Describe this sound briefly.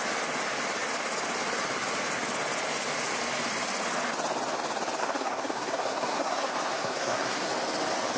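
Aircraft carrier flight deck noise.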